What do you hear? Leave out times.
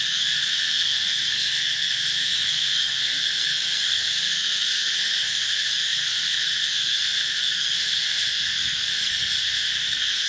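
Continuous chorus of insects, a steady high-pitched drone that does not change.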